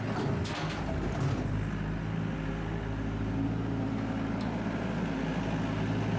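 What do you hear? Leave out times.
Diesel engine of a Doosan DX55W wheeled mini excavator running steadily, its note shifting as the hydraulics take load while the bucket digs.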